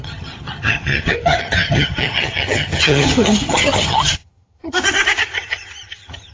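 Laughter in quick repeated bursts. It breaks off abruptly about four seconds in, and after a brief silence more laughter follows, sounding duller.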